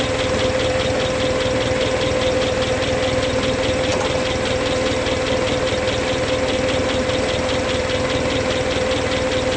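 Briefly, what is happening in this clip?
An engine idles steadily with a constant hum.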